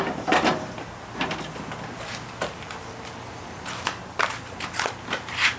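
Irregular knocks, clicks and scrapes as a portable tankless water heater is set into a hard plastic case and shifted into position.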